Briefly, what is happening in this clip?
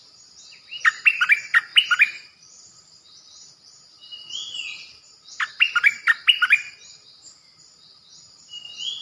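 Stripe-throated bulbul singing.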